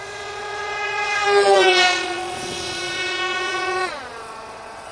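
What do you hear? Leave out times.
Whine of an electric RC plane's brushless outrunner motor, a Turnigy Aerodrive D2826-10 1400 kV, spinning a 7.5-inch propeller.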